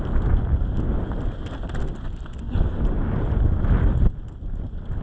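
Wind buffeting a camera microphone on a Giant Glory downhill mountain bike at speed, over a constant rattle and knocking of the bike and its tyres on rough dirt. The rush eases a little after three and a half seconds in.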